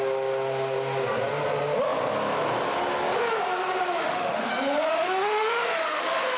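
Formula 1 car's 2.4-litre V8 engine running at a steady, even pitch in the pit box, then revved as it pulls away about four and a half seconds in, the pitch dropping sharply and climbing again, before it settles on a steady note as the car drives down the pit lane.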